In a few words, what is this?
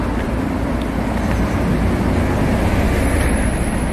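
traffic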